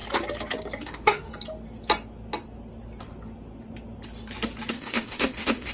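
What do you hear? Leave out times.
Glass lab beakers clinking and knocking together, with liquid pouring and sloshing and quick squirts of a trigger spray bottle rinsing a white slurry from one beaker into another.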